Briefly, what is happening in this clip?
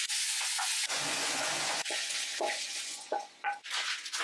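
Kitchen cooking sounds.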